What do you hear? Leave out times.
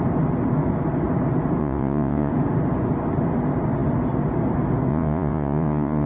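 Steady cabin noise of a jet airliner in cruise, heard inside the cabin: an even, unchanging rumble of engines and airflow.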